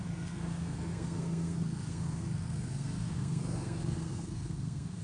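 A motor engine running with a steady low hum.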